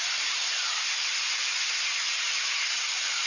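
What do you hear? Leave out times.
CNC plasma cutter's torch cutting 3/16-inch steel plate: a loud, steady hiss that runs without a break.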